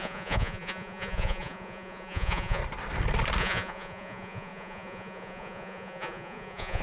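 A string of dull knocks and rustles of handling as a phone is moved in and around a clay budgie nest pot. The loudest knock comes near the end.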